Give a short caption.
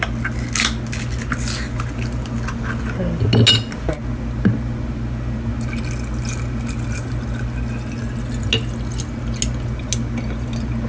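Ice cubes and lemon slices going into a glass mason jar: scattered clinks and knocks.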